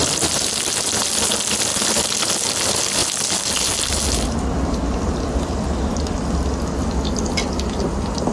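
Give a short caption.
Meat sizzling and crackling on the grill plate of an electric 2-in-1 hotpot and grill cooker. The sound changes from stretch to stretch.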